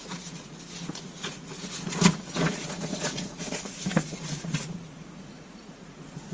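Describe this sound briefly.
Sheets of printer paper rustling and crinkling as they are handled and leafed through, with scattered light clicks and taps.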